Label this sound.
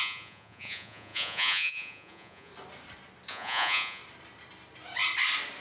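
parrot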